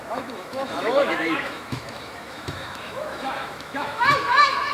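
Distant shouts from players across an open football pitch, twice, with a couple of faint thuds in between.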